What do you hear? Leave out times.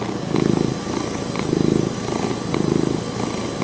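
Long-haired domestic cat purring steadily close to the microphone.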